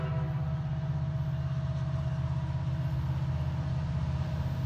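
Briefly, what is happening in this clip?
Air horn of an approaching Norfolk Southern SD70ACU diesel locomotive sounding a series of blasts, short and long, the last one held long. Under the horn the low rumble of the diesel engines grows steadily louder as the train nears.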